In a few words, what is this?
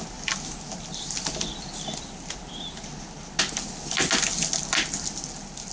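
footsteps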